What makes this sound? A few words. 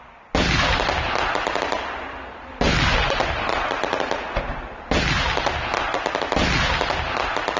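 fireworks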